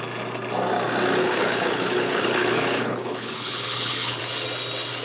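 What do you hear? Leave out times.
A drill press cutting into a wooden board with its motor humming.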